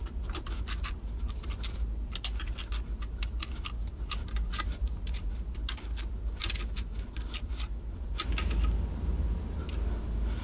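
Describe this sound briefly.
Hand socket ratchet clicking in quick runs as the bolts of a new aluminium oil pan are tightened. There are two stronger clicks early on.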